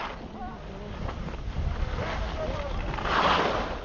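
Skis sliding and scraping on packed snow, with two louder swishes of turns, one at the start and one about three and a half seconds in, over a low rumble of wind on the camera's microphone. Chatter of people on the slope is heard faintly.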